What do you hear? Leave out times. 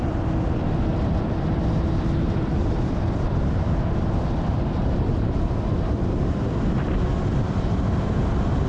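Heavy wind rush on the camera microphone of a moving motorcycle, with the Honda CB400SF's inline-four engine note faint beneath it. The engine's pitch holds fairly steady.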